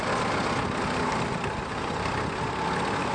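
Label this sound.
tractor engine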